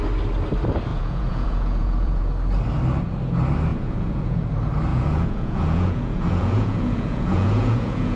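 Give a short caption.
John Deere 4640's six-cylinder turbo diesel engine running, heard from inside the tractor cab while driving.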